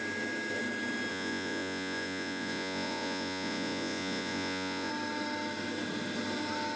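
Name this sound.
CNC router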